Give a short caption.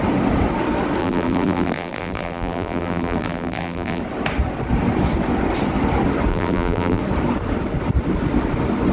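Hands handling a TV's metal back chassis and LCD panel.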